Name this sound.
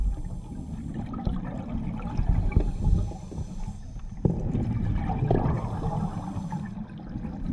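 scuba regulator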